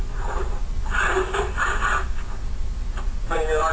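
Indistinct speech in short phrases over a steady low hum.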